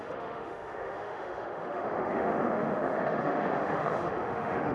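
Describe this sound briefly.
The F-22 Raptor's twin Pratt & Whitney F119 turbofan engines, heard as a steady rushing jet noise from the fighter in flight.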